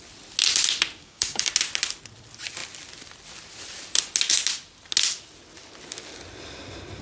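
Short bursts of crinkling, rustling noise in four clusters over a few seconds, each a quick scrape or crackle rather than a pitched sound.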